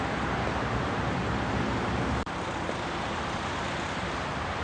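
Steady road traffic and vehicle engine noise, with a brief dropout about two and a half seconds in.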